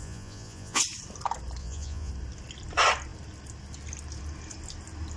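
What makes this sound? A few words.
stirring sauce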